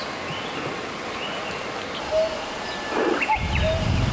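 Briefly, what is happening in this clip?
Wild birds calling in the background: scattered short whistled notes at several pitches over a steady hiss.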